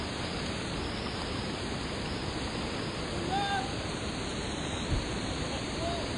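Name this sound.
waterfall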